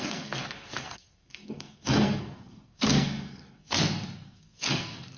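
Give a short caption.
A large mass of mixed old slime being kneaded, pressed and poked with bare hands.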